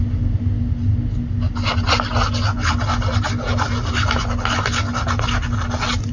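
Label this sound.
glue bottle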